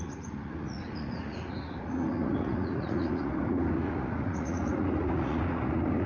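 Distant, steady low rumble of a Boeing 737 airliner's jet engines passing high overhead, swelling and growing a little louder toward the end. Small birds chirp in short high trills over the rumble.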